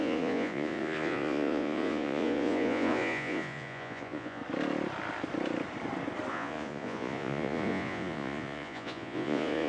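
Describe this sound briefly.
Kawasaki KX-F four-stroke motocross bike heard from on board, ridden hard on a dirt track: the engine's revs rise and fall again and again with the throttle and gear changes. Short knocks and rattles from the bumpy ground run through it.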